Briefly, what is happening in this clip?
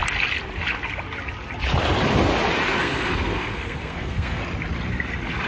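Small waves washing onto a sandy beach.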